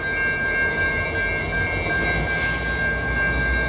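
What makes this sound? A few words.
crossing bell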